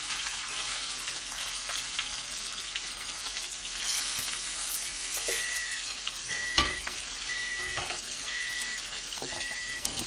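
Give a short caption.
Mackerel fillet frying in a pan: a steady sizzle, with occasional scrapes of a wooden spatula.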